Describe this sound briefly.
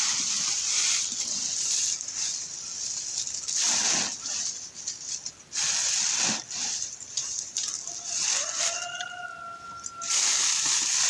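A rake scraping and rustling through dry oak leaves in repeated, irregular strokes as the leaves are gathered.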